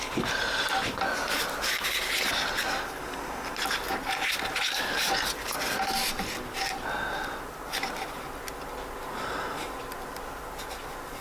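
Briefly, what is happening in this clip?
Hand screwdriver turning tight screws into a lathe's control-module mounting, with irregular clicks, scrapes and rubbing as hands handle the metal parts and wiring.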